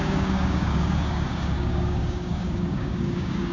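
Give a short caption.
Claas Jaguar self-propelled forage harvester running under load as it picks up a grass swath and blows chopped silage into a trailer, with the tractor pulling the trailer running alongside.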